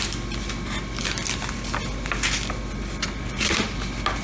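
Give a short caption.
Small plastic zip-lock bags of diamond painting drills crinkling in short, quiet rustles as a bag is picked up and set down among the others on a plastic sheet.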